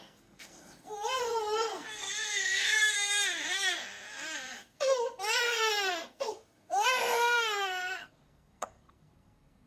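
Newborn baby crying in a run of long cries, the pitch wavering and falling away at the end of each, with short gasps in between; the crying stops suddenly about three-quarters of the way through.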